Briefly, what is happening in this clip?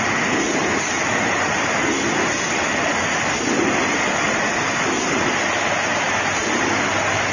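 Automatic mini gas canister filling and capping line running: a steady, loud hiss of compressed air and machine noise.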